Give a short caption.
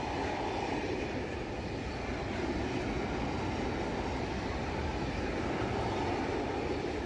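Freight train of covered hopper wagons passing close by on a curve.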